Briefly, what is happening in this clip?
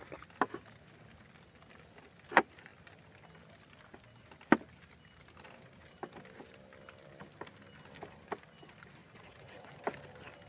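Kitchen knife cutting and peeling the tough skin of a whole breadfruit.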